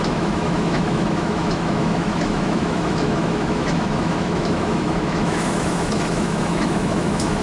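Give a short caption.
Tosaden streetcar running, heard from on board.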